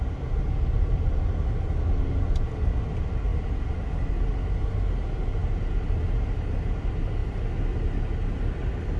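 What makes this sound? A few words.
vehicle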